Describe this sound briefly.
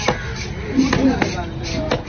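Heavy knife chopping diamond trevally into chunks on a wooden block: about five sharp, irregularly spaced chops.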